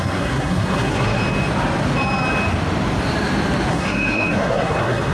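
Aftermarket electric tailgate lift on a Toyota Prius Plus sounding its warning beeper: three short high beeps, each about half a second, over a steady low hum.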